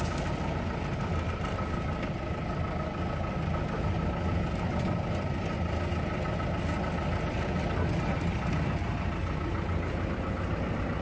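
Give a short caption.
Jeep engine running steadily as the jeep drives along a rough dirt track, heard from inside the open-sided cab, with a faint steady high whine over it.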